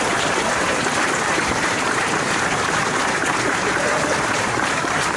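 Large crowd applauding steadily, a dense even clapping.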